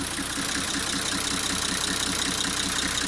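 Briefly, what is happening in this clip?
Nissan Civilian bus's TD42 4.2-litre straight-six diesel idling steadily, heard with the engine cover in the cab open.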